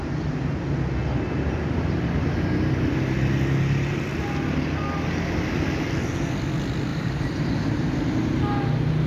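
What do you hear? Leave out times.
Steady low rumble of a distant diesel locomotive approaching along the track.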